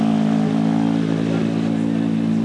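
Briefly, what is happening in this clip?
Škoda Octavia WRC rally car's turbocharged four-cylinder engine idling steadily, with a low even hum.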